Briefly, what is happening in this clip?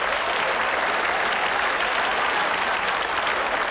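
Audience applause, steady and sustained.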